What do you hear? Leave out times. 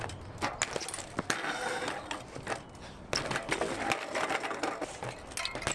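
BMX bike riding on a concrete skatepark, with tyre noise and a steady run of sharp clicks, knocks and metal rattles.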